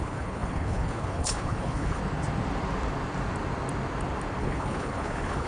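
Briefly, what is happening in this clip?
Steady outdoor background noise, mostly a low rumble.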